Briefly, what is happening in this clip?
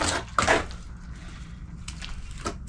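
A series of irregular sharp knocks and clatters, about a dozen spread unevenly.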